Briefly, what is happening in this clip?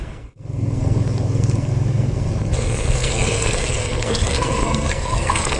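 A clay pot of food cooking over a wood fire.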